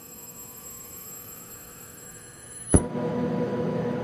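An ultrasonic plastic welder (20 kHz, diamond-knurl horn) running against a plastic strap, giving a steady high-pitched whine made of several fixed tones. The whine stops with a sharp click about three seconds in, and a lower steady hum follows as the machine holds after the weld.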